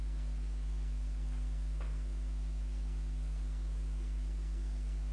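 Steady low electrical hum. About one and a half seconds in, a metal spoon stirring in a steel pot gives two faint light taps.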